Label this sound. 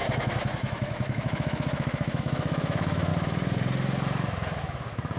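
motorcycle engine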